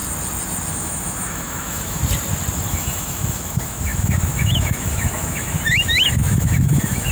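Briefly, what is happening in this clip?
Javan mynas give scattered short, rising chirps.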